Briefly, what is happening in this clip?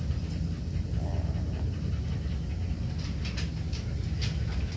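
Phu Quoc Ridgeback puppies panting steadily.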